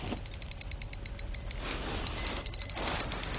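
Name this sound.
fishing reel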